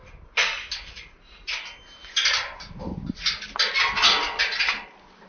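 Rustling and light clattering in short bursts as a straw hat and clothing are handled against a wooden post and wire-mesh fence.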